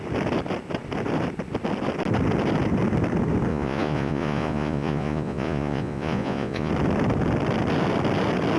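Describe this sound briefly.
Heavy storm surf breaking and whitewater rushing over rocks, with wind buffeting the microphone.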